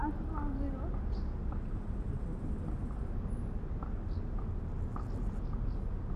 Mariembourg, Rue de lAdoption, Abandonned Employment house - le FOREM abandonné
Couvin, Belgium, July 2011